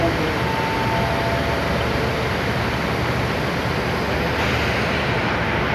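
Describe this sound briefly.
Diesel railcar (DMU) train standing at a platform with its engines idling, a steady low hum.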